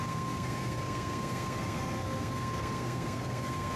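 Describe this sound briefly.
HEMAKS HMX 2500 short-cut pasta line running: a steady machine noise with a constant high-pitched whine over a low hum.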